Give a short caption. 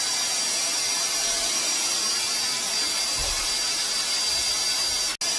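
Flexible-shaft drain cleaning machine running steadily, its motor spinning the cable inside a clogged drain pipe to clear the blockage.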